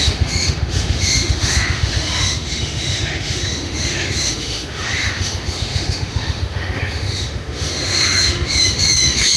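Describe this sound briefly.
Many birds squawking and calling over and over, short harsh calls following one another.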